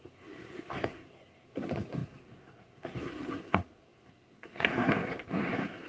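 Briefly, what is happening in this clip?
Hands fitting model kit pieces onto a sculpture: scattered light clicks and knocks of parts touching, with bursts of rubbing and handling noise.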